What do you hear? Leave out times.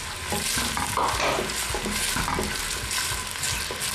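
Chopped red onions sizzling in hot oil in a stainless steel pot, stirred with a wooden spoon that scrapes across the pot's bottom.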